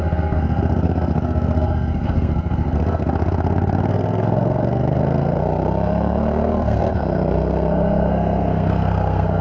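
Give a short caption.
Yamaha FZ-07's 689 cc parallel-twin engine running through a Ransoto aftermarket slip-on exhaust, heard right beside the carbon muffler while the bike is ridden. The engine note holds steady for long stretches, with a few short breaks at gear changes.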